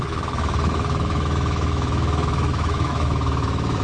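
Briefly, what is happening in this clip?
Engine of a motorized outrigger boat (bangka) running steadily under way, with a fast, even beat.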